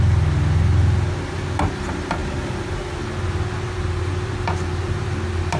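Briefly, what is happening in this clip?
Whole tulingan being laid one by one into a metal frying pan.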